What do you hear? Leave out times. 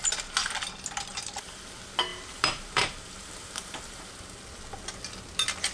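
Field snails sizzling in a stainless steel pot over a turned-up gas flame while a metal ladle stirs them, scraping the pot and clinking among the shells.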